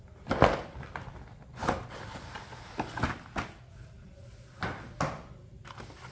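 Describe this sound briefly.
Hands handling a doll's cardboard box with a clear plastic window.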